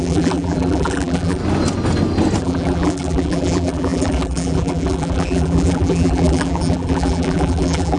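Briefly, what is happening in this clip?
A children's fire-engine carousel ride running as it turns: a steady low hum with frequent clicks from the ride's mechanism.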